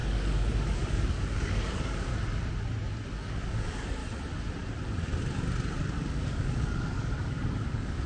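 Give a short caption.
Street traffic on a wet road: cars and motorbikes passing, with the hiss of tyres on wet asphalt over a steady low rumble.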